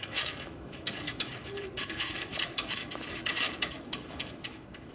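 Rapid, irregular metallic clicking and ticking as a nut is spun on by hand onto the motorcycle's rear shock-absorber mounting stud. The clicks run for about four seconds, thickest in the middle, and stop shortly before the end.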